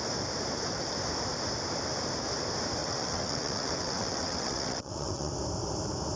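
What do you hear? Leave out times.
Water pouring over the stepped sills of Pulteney Weir and churning into whitewater below, a loud, steady rush of falling water.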